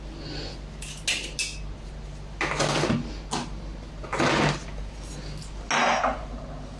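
A kitchen knife clinking and scraping on a ceramic plate while garlic is cut, with a plastic zip-lock bag being handled. There are about half a dozen separate sounds with quiet gaps between them, and the sharpest comes about five and a half seconds in.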